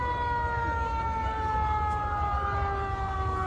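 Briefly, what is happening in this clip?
A vehicle siren sounding one long wail whose pitch slowly falls, with short rising swoops over it and a steady deep rumble underneath.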